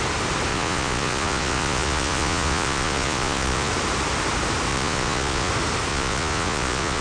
Kiauliupys, Lithuania, wind
Strong wind at sand quarry. Google maps are slightly outdated, so it not show today's sand quarry territory...Because od really strong wind I was forced to hide my micro Ushi mics under the rooths of fallen tree.
Utenos apskritis, Lietuva, September 2021